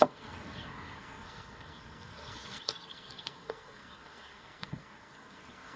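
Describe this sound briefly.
Large cleaver-style kitchen knife chopping vegetables on a wooden cutting board.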